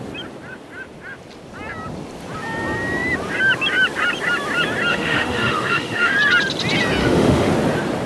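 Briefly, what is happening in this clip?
A flock of birds calling over and over in short, quick calls over the wash of surf.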